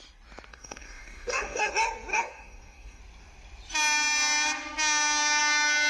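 A dog barks four times in quick succession. Then the horn of an Indian Railways WAG5 electric locomotive sounds two long steady blasts, the second a little longer, as the train approaches.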